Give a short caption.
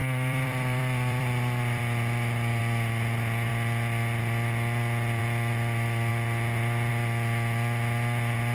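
DLE 30cc single-cylinder two-stroke gas engine of a large RC Beaver model, heard from an onboard camera close to the engine.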